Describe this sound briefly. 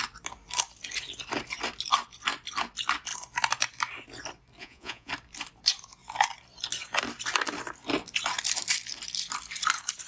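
Close-miked crunching and chewing of a frozen coloured ice ball, bitten off in irregular bursts of sharp crunches with short pauses between bites.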